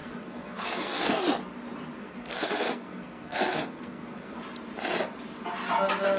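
A person slurping thin ramen noodles from a bowl, four airy slurps about a second apart.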